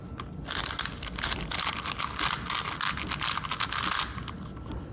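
Plastic 2x2 speed cube (SCS Cosmic) being turned rapidly by hand, a quick run of clacking layer turns that starts about a second in and stops a second before the end.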